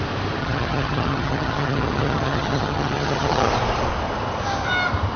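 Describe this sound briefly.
Steady rumble of a fire department rescue truck's diesel engine idling close by.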